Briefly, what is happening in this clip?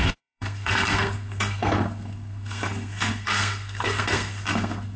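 Kitchen tongs clinking and scraping against a metal tray and a plate as pieces of fried calamari and vegetables are picked up and set down, in scattered short taps over a low steady hum.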